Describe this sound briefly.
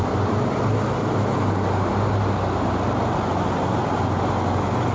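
Koenigsegg Agera twin-turbo V8 engines.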